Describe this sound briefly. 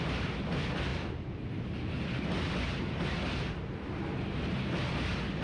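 Passing passenger train hauled by a Bombardier TRAXX MS2 electric locomotive: a rumble that grows louder as the train approaches.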